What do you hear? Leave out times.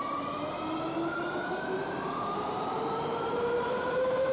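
Madrid Metro train accelerating, its traction motors whining in several tones that rise steadily in pitch over a rumble of wheels on rail.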